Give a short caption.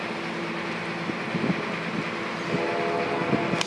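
Steady drone of the tour boat's engine, with water and wind noise.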